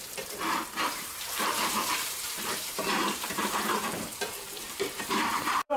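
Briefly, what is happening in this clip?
Breaded pork chops searing in a cast-iron skillet of hot butter and oil, with a steady sizzle. Metal tongs scrape and click against the pan as the chops are turned.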